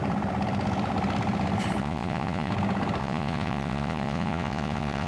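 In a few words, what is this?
boat engine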